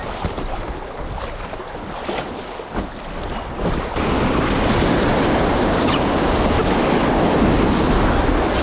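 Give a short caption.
Fast river rapids rushing and splashing around an inflatable packraft, with paddle blades slapping into the water.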